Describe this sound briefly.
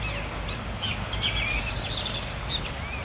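A steady high-pitched insect drone with short bird chirps scattered throughout.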